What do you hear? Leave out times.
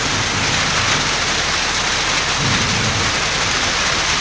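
Steady rain falling: an even, unbroken hiss with no distinct drops or rumbles standing out.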